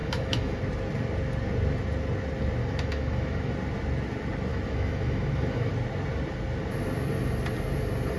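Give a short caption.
A steady fan-like hum.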